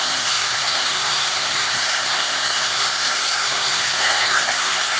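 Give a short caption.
Toy fishing game's small motor and gears running steadily, a constant whirring hum as the pond turns the fish around.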